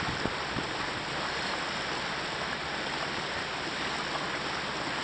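Sailboat motoring under its auxiliary engine: a steady low engine drone under the rush of water along the hull, with a couple of wind bumps on the microphone in the first half second.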